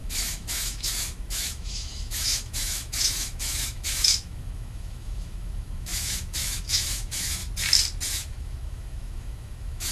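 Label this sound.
aerosol spray can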